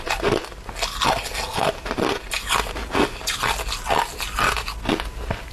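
Hard clear ice crunching between a person's teeth as she chews, close to a lapel microphone, with a crunch about twice a second.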